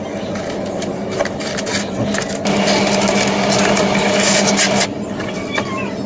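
Handling sounds of a plywood motor mount pressed against a thermocol foam fuselage and a small brushless motor fitted to it: light rubbing and tapping, a steady hum through the middle, and a few sharp clicks about five seconds in.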